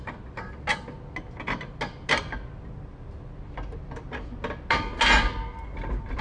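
Metal hold-down crossbar being fitted across the collars of two propane cylinders: a run of light metallic clicks and taps, with one louder clank that rings briefly about four and a half seconds in.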